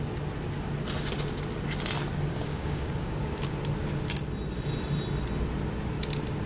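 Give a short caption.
Small metal clinks and taps as steel washers and locking nuts are fitted onto bolts and hand-tightened.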